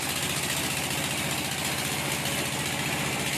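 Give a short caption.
Band sawmill running and sawing a log into slabs: a steady low drone with a hissing, rasping layer on top.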